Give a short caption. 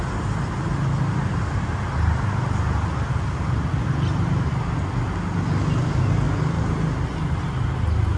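Steady rumble of road traffic, with no single vehicle standing out.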